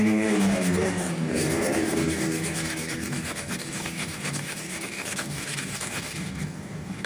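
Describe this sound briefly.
A small metal sewing-machine tension disc rubbed back and forth by hand on fine sandpaper, a steady scratchy rubbing, polishing scratches off the disc's face that make the upper thread twist and break.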